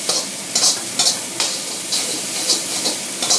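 Rice and garlic sizzling over high heat in a wok, with a spatula scraping and tossing it in short strokes about two to three times a second.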